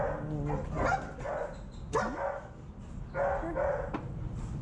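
A dog barking repeatedly in short bursts, in two groups, with a sharp click a little after two seconds in.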